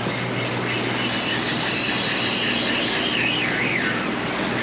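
Boat's outboard engine running steadily while trolling, under the rush of wind and churning wake water. A wavering high whistle rises above it from about two seconds in.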